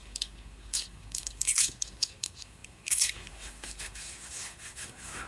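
£2 coins clicking against each other as they are slid one at a time off a stack held in the hand. Scattered light clicks, with louder ones about one and a half seconds in and again about three seconds in.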